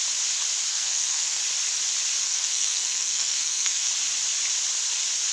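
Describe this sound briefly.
Fish pieces shallow-frying in hot oil in a wok.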